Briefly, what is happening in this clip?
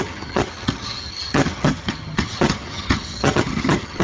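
Consumer firework cakes firing a rapid barrage of launch thumps and aerial bursts, shot after shot.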